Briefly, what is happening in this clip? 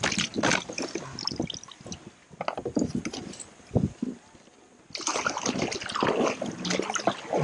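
Water sloshing and gurgling against a plastic kayak hull as the kayak moves, in uneven surges, with a few sharp knocks from gear on board.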